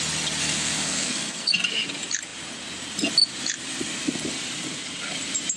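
An off-road vehicle's engine running low and steady, fading out under one and a half seconds in, followed by a few sharp clicks and short high squeaks.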